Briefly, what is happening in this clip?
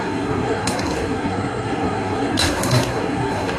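Small plastic and circuit-board parts of a disassembled portable CD player clicking and clattering as they are put down and moved about on a workbench: scattered knocks.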